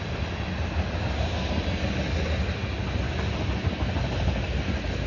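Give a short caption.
Freight train of tank cars rolling past: a steady rumble of steel wheels on rail with clickety-clack from the rail joints and a faint, steady high whine above it.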